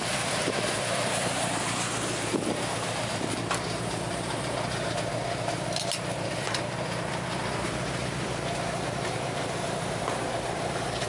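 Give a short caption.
Steady drone of a cargo ship's machinery: a constant low hum with a higher tone above it over a broad rushing noise. A few light knocks come through now and then.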